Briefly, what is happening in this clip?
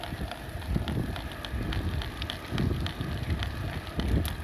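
Brose e-bike mid-drive motor making repeated cracking clicks while being pedalled under assist, over wind rumble on the microphone. The cracking comes only with motor assistance, a sign of the motor's planetary gearbox breaking up.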